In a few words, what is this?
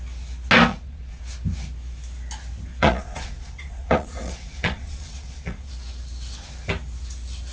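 scissors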